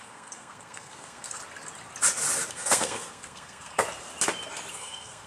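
Used engine oil from a 1987 Porsche 911 trickling steadily into a drain pan during an oil change, with a few louder sudden noises about two, three and four seconds in.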